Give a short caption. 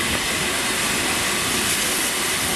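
Steam hissing steadily and loudly from the Peppercorn A1 Pacific steam locomotive 60163 Tornado, escaping from its cylinder drain cocks and from the top of the boiler as it stands in the platform.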